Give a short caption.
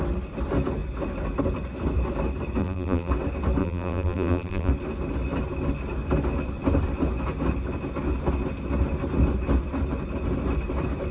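Gorenje WNEI front-loading washing machine in its main wash: the drum motor starts with a rising whine and the drum tumbles soapy laundry through the water with a steady churning rumble.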